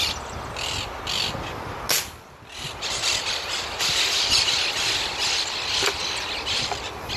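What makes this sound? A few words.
air rifle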